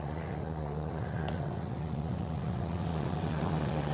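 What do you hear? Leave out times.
Steady low mechanical hum under a light even hiss, with a faint tick or two.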